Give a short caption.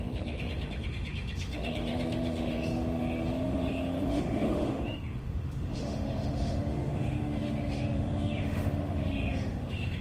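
Birds chirping, with repeated downward-sweeping calls and a fast trill.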